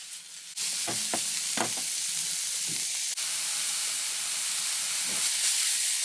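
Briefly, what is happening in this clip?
Gooseneck barnacles frying in hot oil with onion and garlic in a pan.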